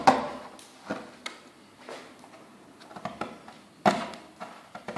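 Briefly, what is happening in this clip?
Hand-pushed carving chisel cutting into soft wood pulp ornament: a series of irregular sharp cutting clicks and knocks.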